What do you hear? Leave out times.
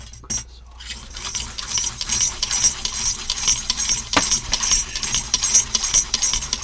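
Saw cutting through a PVC drain pipe.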